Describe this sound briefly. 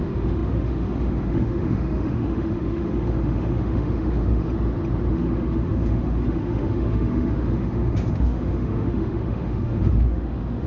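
Car cabin noise while driving at highway speed: a steady low rumble of tyres on the road and the engine, heard from inside the car.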